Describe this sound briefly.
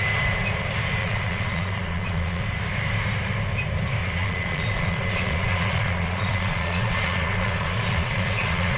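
Case IH 8010 combine harvester working through standing barley: a steady drone of the engine and threshing machinery, with a thin, steady high whine over it.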